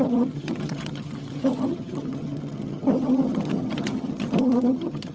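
Windscreen wipers sweeping across wet glass, each pass giving a short squeaky judder about every one and a half seconds. Under them is a steady hiss of rain and wet tyres.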